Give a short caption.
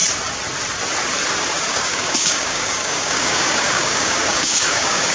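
Heavy rain falling steadily, a dense even hiss.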